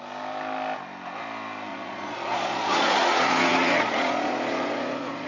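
Rally motorcycle engine revving hard as the bike accelerates up the road and passes close. It is loudest about two and a half seconds in, then fades.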